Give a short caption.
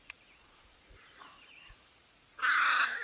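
Hyacinth macaws calling.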